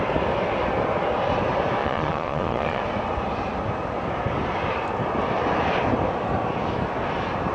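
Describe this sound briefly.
Boeing 737-800's CFM56-7B turbofan engines running at taxi power as the airliner taxis past: a steady jet whine and rush that slowly fades as it moves away.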